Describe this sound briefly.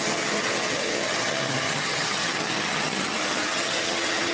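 A motor vehicle's engine running at high revs, its pitch held fairly steady.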